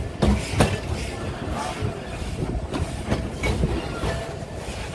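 Narrow-gauge train wagons rolling along the track: a steady low rumble with sharp, unevenly spaced clacks and knocks, about two a second, from the wheels running over the rail joints.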